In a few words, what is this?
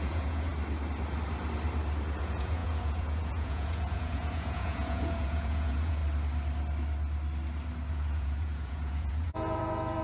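locomotive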